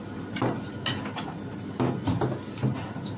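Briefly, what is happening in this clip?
Tableware being handled on a dining table: a ceramic plate set down and cutlery touching the dishes, heard as about six separate light clicks and knocks.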